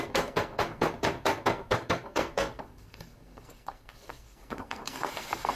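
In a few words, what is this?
tapping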